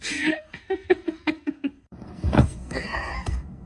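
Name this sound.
laughter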